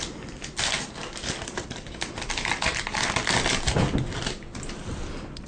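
Foil wrapper of a basketball trading-card pack being torn open and crinkled by hand: irregular crackling that thins out near the end.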